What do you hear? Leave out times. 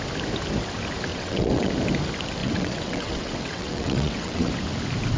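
Steady rain hissing, with a long roll of thunder.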